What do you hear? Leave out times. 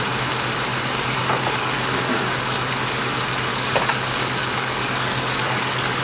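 Chuck roast searing in a hot cast-iron skillet, a steady sizzle over a constant low hum. A few light clicks.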